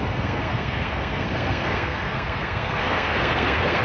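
Small waves washing onto a sandy beach, growing louder toward the end.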